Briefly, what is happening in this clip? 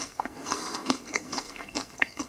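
Close-up chewing of a mouthful of crispy deep-fried onion ring.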